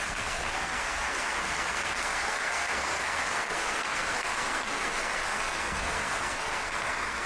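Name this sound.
audience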